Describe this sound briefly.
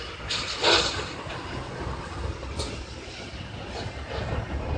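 Heavy truck's diesel engine running close by.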